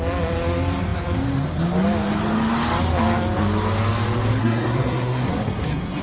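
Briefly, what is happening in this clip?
Car engines revving hard, their pitch rising and falling again and again, as cars drift and skid on a street.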